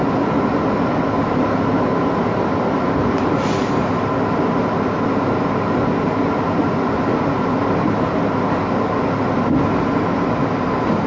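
R62A subway train running at speed on elevated track, heard from the front car: a steady rumble of wheels on rail with a steady whine. A brief hiss comes about three seconds in, and a single sharp knock about nine and a half seconds in.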